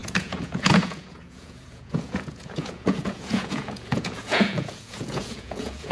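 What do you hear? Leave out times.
A cardboard box being opened and unpacked by hand: irregular knocks, thuds and rustles of cardboard and packing.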